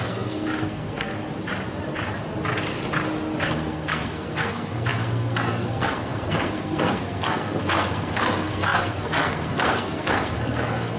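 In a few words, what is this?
horse hooves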